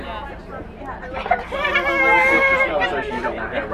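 Young girls' voices chattering inside a moving bus, with one drawn-out, high-pitched vocal sound from a girl about two seconds in, lasting about a second, over the bus's low steady hum.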